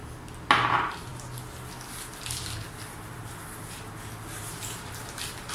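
A single sharp knock about a second in, as a small spice jar is set down on the worktop. Soft rustling and rubbing follow as hands move over puff pastry laid on plastic film and baking paper.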